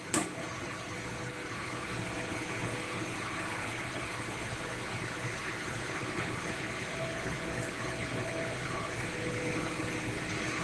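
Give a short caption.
Machinery of a 1920s wood-chip boiler plant running with a steady mechanical hum and a faint pulsing tone.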